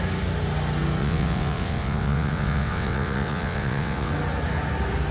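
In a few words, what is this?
road traffic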